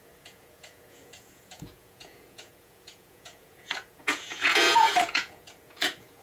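Black Forest cuckoo clock's pendulum movement ticking about twice a second. From about four seconds in, a hand moves the clock's hands, setting off a burst of loud clicks and a short rattling whirr from the works, with one more sharp click near the end.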